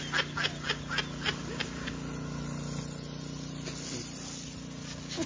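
Steady hiss of a hose-fed orchard spray gun spraying under pressure, over a steady low hum, with a few short clicks in the first couple of seconds.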